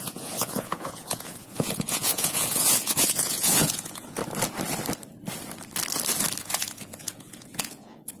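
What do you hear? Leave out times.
Clear plastic bag and card packaging being handled and pulled open: crinkling and rustling that comes and goes in bursts with short pauses.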